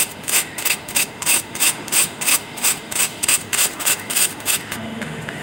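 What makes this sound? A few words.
knife cutting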